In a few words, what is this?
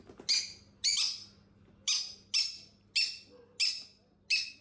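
parrot chick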